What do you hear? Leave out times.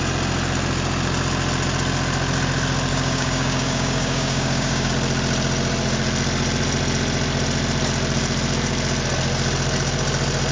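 Green compact tractor's engine running steadily at idle.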